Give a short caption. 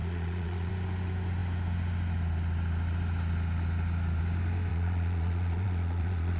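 Heavy-equipment diesel engine running steadily at a constant speed.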